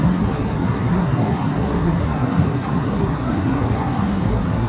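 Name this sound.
ambient hum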